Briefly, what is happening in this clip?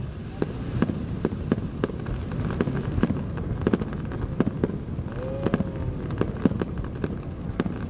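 Aerial fireworks bursting in rapid, irregular bangs and crackles over a steady low rumble.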